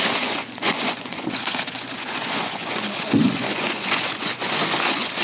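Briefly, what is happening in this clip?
Clear plastic flower sleeves crinkling and rustling as sleeved hydrangea bunches are handled and pushed into a cardboard box, uneven and louder in spells.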